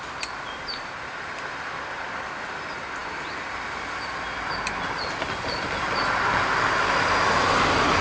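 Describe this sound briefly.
Steady outdoor hiss with birds chirping and two sharp clicks.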